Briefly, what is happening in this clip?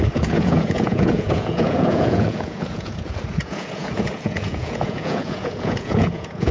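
Santa Cruz Bullit electric mountain bike rolling down a dry, leaf-covered, stony singletrack: tyres crunching over leaves and stones, with many sharp knocks and rattles as the bike hits bumps.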